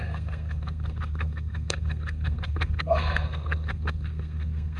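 Dog panting, about five quick breaths a second, with one brief louder sound about three seconds in.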